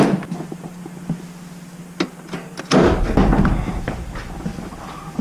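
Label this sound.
car door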